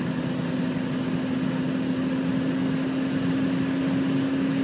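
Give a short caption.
Holden VS Commodore's supercharged L67 V6, fitted with an aftermarket exhaust and cold air intake, accelerating hard at high speed, heard from inside the cabin over road and wind noise.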